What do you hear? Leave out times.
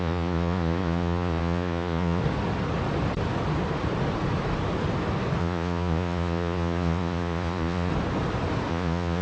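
Small waterfall pouring over boulders into a river: a steady rush of falling and splashing water.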